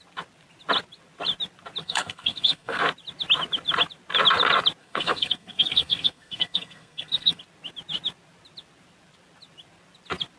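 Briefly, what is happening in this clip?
Young chicks and a Muscovy duckling peeping softly in a brooder, many short high chirps at an uneven pace.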